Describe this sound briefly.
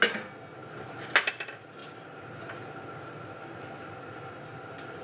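Hammer blows on a rolled sheet-metal muffler shell.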